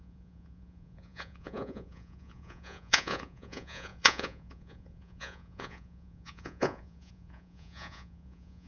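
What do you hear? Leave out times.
Screwdriver prying and scraping at the bent-over tabs of a rusted sheet-metal 1940s Marx toy airplane body: scattered small metal scrapes and clicks, with a few sharp snaps of the tool slipping or a tab giving.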